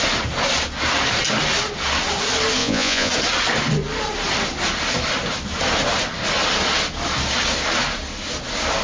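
Repeated rough rubbing or scraping strokes, irregular, roughly one every half second to a second.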